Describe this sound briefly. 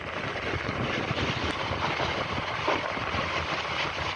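MEMU electric train running at speed, heard at its open doorway: a steady rush of wind over the microphone mixed with the train's running noise.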